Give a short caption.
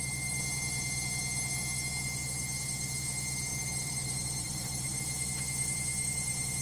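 LOGIK front-loading washing machine on its intermediate spin, the drum turning at a steady speed. The motor gives a steady low hum with steady high-pitched whining tones over it.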